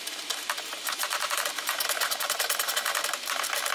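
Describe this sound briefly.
Small ratchet wrench clicking rapidly as an 8 mm bolt is undone, in quick runs of clicks with brief pauses between strokes.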